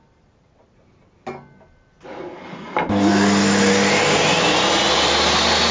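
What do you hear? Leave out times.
A few light clicks and knocks.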